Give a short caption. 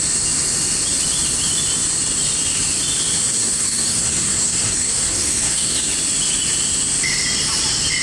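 Tropical rainforest insect chorus, a steady high-pitched drone, with scattered faint bird-like chirps.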